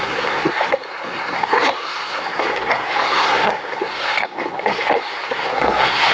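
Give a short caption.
Water rushing past the hull of a JY15 sailing dinghy under way, a steady wash with frequent irregular slaps and splashes of spray against the hull.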